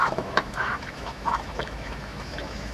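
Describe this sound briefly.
German shepherd eating a plum: faint, irregular wet smacking and clicking as it licks pieces off the floor and chews with its mouth open.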